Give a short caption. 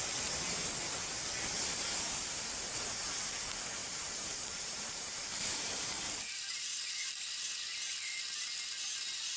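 Drill press running, its bit drilling holes through the thin plastic sides of channel letters.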